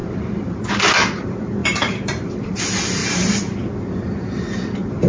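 Aerosol spray can sprayed onto a section of wig hair: a short, loud spray burst about a second in, then a longer spray lasting about a second, with a few small clicks in between.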